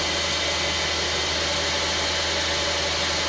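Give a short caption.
Small metal lathe running steadily, a constant hum with a high whine, as a carbide insert tool turns a brass rod down into a bolt.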